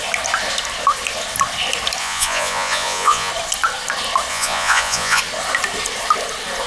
Volmerange-les-Mines, France - Into the mine
Into the underground mine, there's often this ambience with soft water flowing from everywhere. We are here in an extremely hard to reach underground mine, called mine Kraemer.